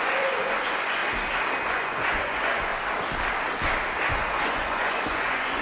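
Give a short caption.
Audience applauding steadily.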